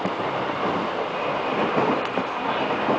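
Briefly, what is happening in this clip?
Ride noise of a Korail 311000-series (5000-series) electric multiple-unit train heard from inside the car: a steady rumble of wheels rolling on the rails, with clickety-clack over the track and a couple of sharp clicks.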